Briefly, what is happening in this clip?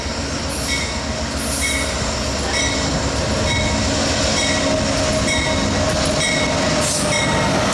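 Amtrak passenger train led by a GE P42DC diesel locomotive approaching and passing.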